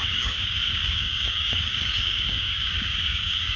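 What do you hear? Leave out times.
Steady high-pitched chorus of insects, unbroken and even throughout, with a low rumble underneath.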